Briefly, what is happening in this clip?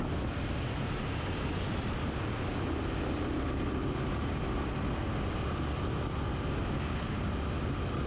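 Steady rumble of a moving vehicle, with noise of travel running unbroken throughout.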